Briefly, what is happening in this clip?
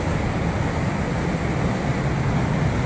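Steady rush of a white-water river churning through a canyon below, with wind buffeting the microphone.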